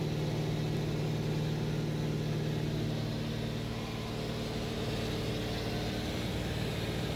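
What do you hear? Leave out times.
Cockpit drone of a Cessna 400's turbocharged six-cylinder piston engine and propeller in flight, heard from inside the cabin.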